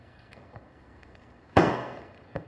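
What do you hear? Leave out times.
Crimped contacts being pressed by hand into a red Anderson Powerpole connector housing.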